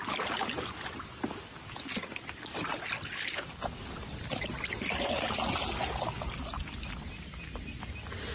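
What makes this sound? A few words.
kayak paddle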